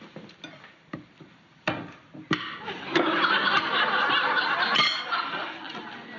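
A few sharp clinks of cutlery on plates, then a studio audience laughing from about three seconds in. The laughter is the loudest part.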